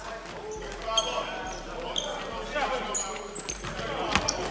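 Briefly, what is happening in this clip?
A basketball bouncing on a hardwood gym floor during play, as repeated sharp knocks, over players' voices and chatter in a large echoing gym.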